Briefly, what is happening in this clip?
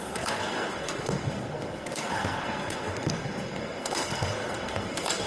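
Badminton rally.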